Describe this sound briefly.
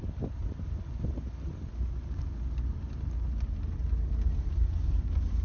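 Car driving on a wet road, heard from inside the cabin: a steady low rumble of engine and tyres.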